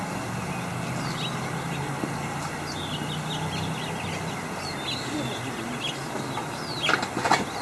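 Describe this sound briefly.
Outdoor evening ambience: a steady low hum under many small, scattered bird chirps.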